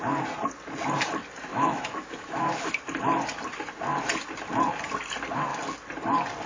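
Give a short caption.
Electrolux Ecologic LEC12 top-load washing machine agitating a wash load: the agitator swings back and forth in a quick, even rhythm, each stroke a short rising-and-falling motor whir, over water sloshing and splashing in the tub.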